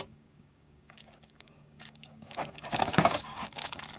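Packaging handled in a cardboard box: clear plastic wrap and the box tray crackle and rustle as a sat nav and its windscreen cradle are lifted out. It is quiet at first, then a dense cluster of crackles and clicks comes in the second half.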